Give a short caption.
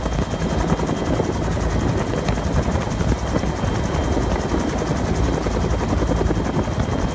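Bell UH-1 Huey helicopter heard from aboard: a steady low rotor drone under a thin, high turbine whine.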